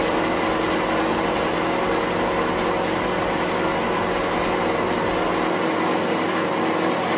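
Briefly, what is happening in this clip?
Bernardo Profi 550 WQV bench metal lathe running with no cut, a steady mechanical hum with a few fixed tones.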